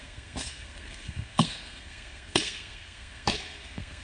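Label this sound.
axe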